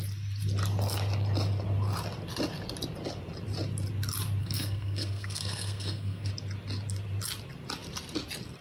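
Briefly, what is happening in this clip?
Crisp fried green-banana chips being bitten and chewed, with repeated crackling crunches.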